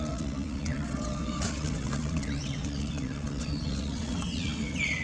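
Several high calls, each falling in pitch, from animals around the forest floor, one of them loudest near the end. Under them runs a steady low rumble.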